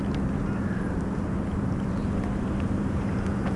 berlin, plänterwald: spree - the city, the country & me: spree river bank
cracking ice of the frozen spree river, crows, distant sounds from the power station klingenberg, a tree rustling in the wind
the city, the country & me: january 26, 2014